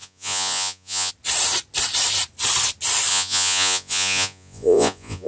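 The area around the oil filter housing on the engine is being cleaned: about ten short hissing strokes in quick succession, each under half a second with brief gaps, stopping shortly before the end.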